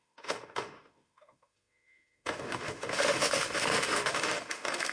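Clear plastic blister-pack trays handled: a couple of light clicks, then, about two and a half seconds in, a dense run of plastic crackling and clicking as the trays are lifted and tilted.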